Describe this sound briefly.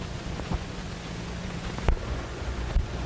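Steady hiss and low hum of an old film soundtrack, broken by a few sharp clicks.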